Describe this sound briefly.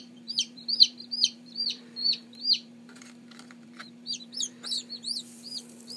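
Newly hatched Black Copper Marans chicks peeping.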